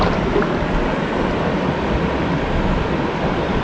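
Shallow river running over a bed of stones and pebbles: a steady rush of water.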